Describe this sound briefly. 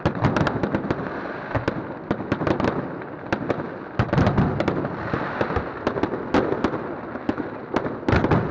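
Fireworks display: aerial shells bursting in a dense, continuous barrage of bangs and crackling.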